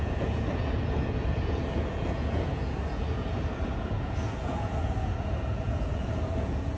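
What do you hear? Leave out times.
Odakyu Line electric commuter train running on the station tracks: a steady low rumble with a faint whine, slowly getting quieter.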